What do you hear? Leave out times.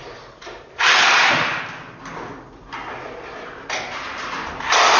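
Scattered knocks and handling noise.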